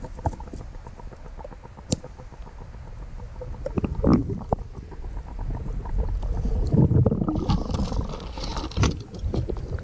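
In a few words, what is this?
water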